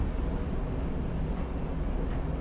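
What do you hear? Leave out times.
Seibu 6000 series electric train running between stations, heard from inside the car: a steady rumble of wheels on rail with faint steady tones from the running gear and a few sharp clicks.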